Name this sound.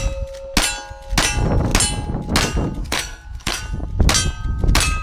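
gunshot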